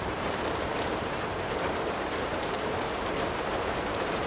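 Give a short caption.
Steady rain falling, an even hiss of drops on surfaces.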